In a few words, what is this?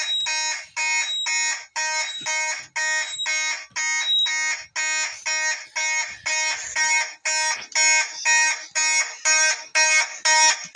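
fire alarm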